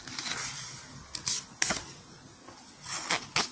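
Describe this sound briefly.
Sheet of origami paper being handled, folded and creased by hand: crisp rustles and crinkles in irregular bursts, with a couple of sharp paper snaps.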